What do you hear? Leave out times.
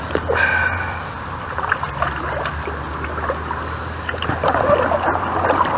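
Water splashing and dripping around a canoe being paddled, over the gurgle of shallow, fast-flowing river water.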